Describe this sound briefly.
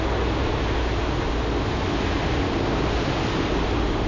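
Honda X-ADV motorcycle riding at a steady speed, its parallel-twin engine running under a steady rush of wind noise.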